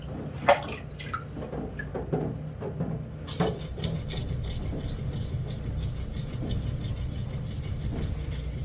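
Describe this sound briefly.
Water splashed by hand from a tray onto a clamped whetstone, landing in irregular splashes and drips.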